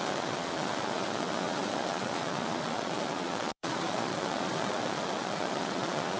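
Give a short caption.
Fast-flowing river rushing over rocks.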